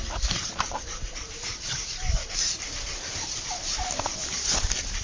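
English Cocker Spaniel and black Labrador puppies playing, giving short whines among scattered scuffling knocks and clicks.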